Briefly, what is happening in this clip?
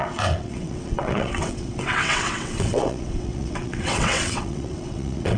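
A glass cup knocking and scraping in a plastic bowl of flour, with a few soft scooping rustles, over a steady low hum.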